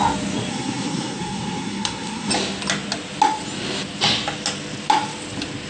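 Spatula scraping and tapping on a nonstick pan and a small steel bowl while fried cashews and raisins are scooped out of the ghee: a series of irregular clinks and scrapes, a few of them ringing briefly.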